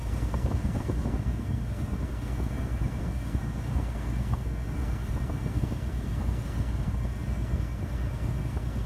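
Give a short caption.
Ferry's diesel engine running steadily under way, heard aboard: a deep, constant drone with a steady hiss over it.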